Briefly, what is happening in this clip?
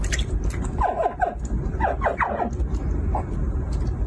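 Hatchling crocodiles giving short, pitched chirping calls in quick clusters of several.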